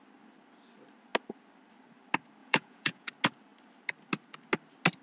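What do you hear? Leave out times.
Computer keyboard keys clicking as a password is typed.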